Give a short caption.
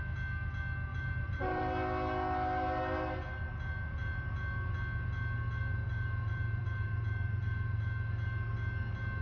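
A railroad crossing bell rings steadily over the low rumble of a slow-approaching freight train's diesel locomotives.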